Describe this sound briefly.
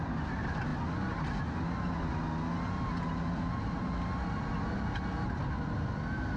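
Inside the cabin of a MINI John Cooper Works Buggy rally-raid car driving fast over a desert dirt track: the engine runs steadily under load with a wavering high whine above it, and the car knocks and rattles over bumps.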